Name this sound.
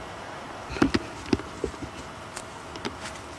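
puppy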